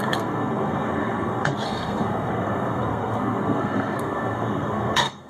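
A spatula scraping chutney out of a metal pan into a glass bowl, with a sharp clink about a second in and a few light ticks, over a steady hiss that cuts off near the end.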